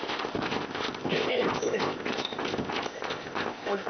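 Running footsteps on dry dirt ground, uneven quick steps, with people's voices talking over them.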